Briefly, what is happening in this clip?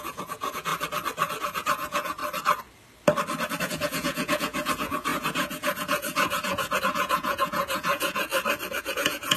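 Watercolour pencil scribbling fast back and forth on paper: a dry, rasping scratch of rapid strokes, with a few short pauses.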